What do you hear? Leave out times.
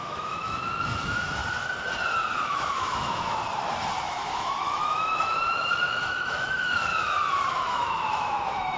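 Emergency-vehicle siren wailing, its pitch slowly rising and falling in long sweeps two and a half times.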